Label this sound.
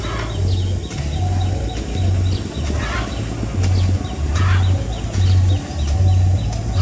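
hoe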